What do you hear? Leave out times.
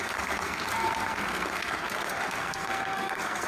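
Audience applauding after a dance performance: dense clapping, with a few drawn-out high calls from the crowd over it.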